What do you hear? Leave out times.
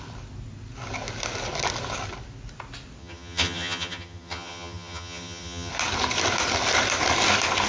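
Bachmann HO-scale electric model train running on its track: a steady whirring rattle with fast clicking from the wheels.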